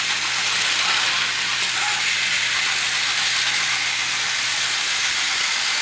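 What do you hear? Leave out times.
Battery-powered toy train running on plastic track.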